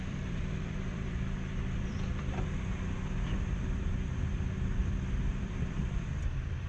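Car engine running with a steady low drone that fades out near the end.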